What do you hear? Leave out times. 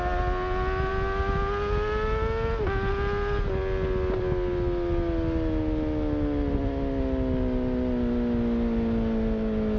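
2017 Honda CBR1000RR Fireblade's inline-four engine through a Toce Performance Razor Tip aftermarket exhaust, under way on the road.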